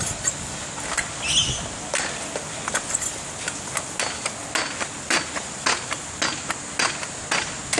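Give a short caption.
Stunt scooter hitting asphalt again and again as the rider lands hops and tricks: sharp, irregular knocks and clacks.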